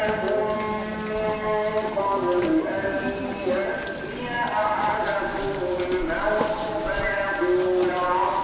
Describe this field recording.
While walking in the Arabic part of Jerusalem I stopped for a while on a little market place. People are passing by and the evening prayer is being announced. (Recorded with Zoom4HN).